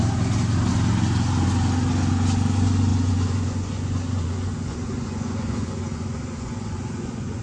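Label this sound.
engine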